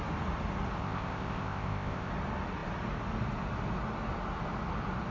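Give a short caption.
Steady car road noise, heard from inside the cabin while driving through a road tunnel: a constant low rumble of tyres and engine with a hiss above it.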